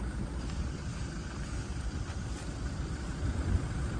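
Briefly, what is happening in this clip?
Wind buffeting the microphone: an irregular low rumble.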